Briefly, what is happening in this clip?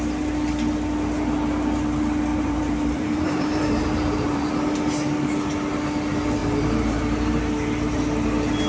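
Inside a moving city bus: the bus running with a steady drone, a constant pitched hum over a low rumble.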